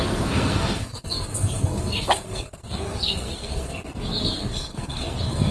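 Small birds chirping over and over, over a steady low rumble on the microphone.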